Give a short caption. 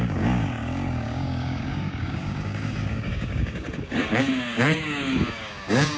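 Dirt bike engine running at low, wavering revs as the bike pulls away.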